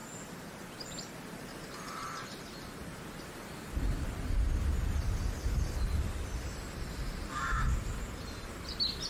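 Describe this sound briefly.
Forest ambience: an even rustling hiss, with small birds chirping and trilling in several short bursts and a few short, lower calls.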